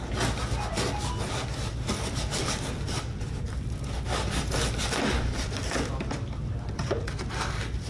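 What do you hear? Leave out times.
A utility knife cutting packing tape and cardboard on a large shipping box.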